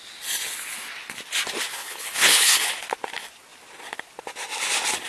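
Close rustling and crunching with scattered short clicks, loudest in a broad burst about two and a half seconds in.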